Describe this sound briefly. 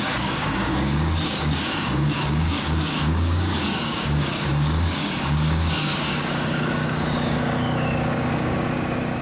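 Scania 124L truck running as it moves off.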